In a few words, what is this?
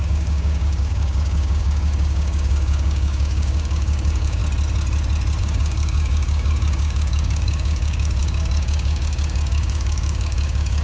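car engine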